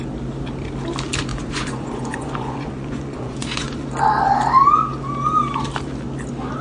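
A person chewing a mouthful of crisp salad lettuce, with short crunching and wet mouth clicks. About three and a half seconds in, a closed-mouth 'mmm' rises and falls for about a second and a half. A faint steady hum lies underneath.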